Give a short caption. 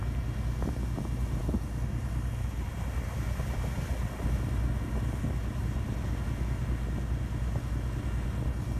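Ferry's diesel engine running steadily under way, heard aboard: a deep, constant drone with a steady hiss over it.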